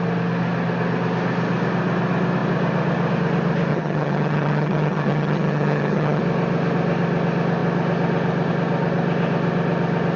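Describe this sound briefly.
Diesel engine of a Mahindra 1526 compact tractor running steadily.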